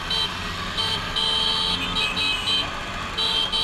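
Scooter horns tooting in a string of short, high-pitched beeps, one held for about half a second, over the low running of scooter engines at slow riding pace.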